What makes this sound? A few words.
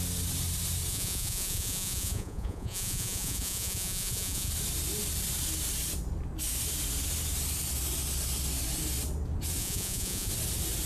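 spray gun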